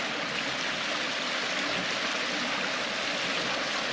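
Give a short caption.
Waterfall and stream water rushing steadily.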